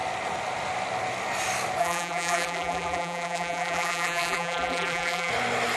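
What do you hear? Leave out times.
Motor-driven wood lathe running steadily while a hand-held tool cuts into a spinning wooden handle blank: a continuous scraping hiss over a low motor hum.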